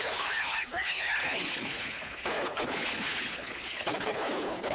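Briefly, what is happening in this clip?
Heavy, near-continuous gunfire: overlapping rifle shots and machine-gun bursts with hardly a pause.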